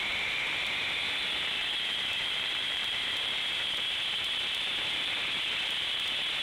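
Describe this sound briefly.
Concrete saw wet-cutting a concrete slab: a steady high motor whine over a grinding hiss.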